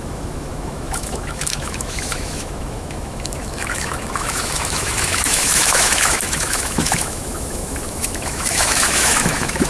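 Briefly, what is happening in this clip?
A hooked bull huss splashing at the surface beside a small boat as it is reeled in and lifted, in two spells of splashing, with scattered sharp clicks from the reel and line handling over a steady low rumble of wind and water against the hull.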